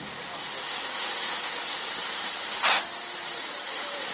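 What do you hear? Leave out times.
Narrow-gauge steam locomotive standing and hissing steam steadily.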